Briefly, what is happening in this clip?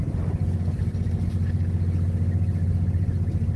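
Fishing boat's engine running with a steady low drone, plus a few sharp clicks.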